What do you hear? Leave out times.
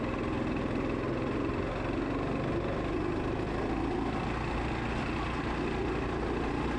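Go-kart engine running continuously through a lap, heard from on board the kart, its note swelling and easing as it goes through the corners.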